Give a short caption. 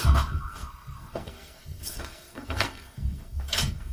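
Kitchen utensils knocked about while someone rummages at the counter for a teaspoon: a series of sharp clicks and clatters, with a few low thumps of footsteps.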